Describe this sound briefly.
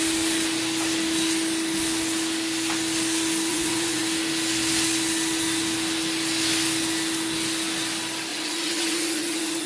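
Carpet-cleaning wand of a truck-mounted hot-water extraction machine, sucking air and water out of the carpet as it is pulled across it in repeated strokes. A steady whine runs under a rushing hiss that swells with each stroke.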